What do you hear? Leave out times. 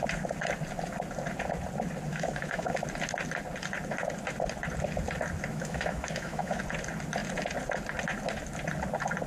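Underwater ambience: a steady crackle of many small, irregular clicks and pops over a low, even hiss.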